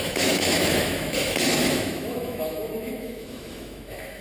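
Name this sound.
airsoft gun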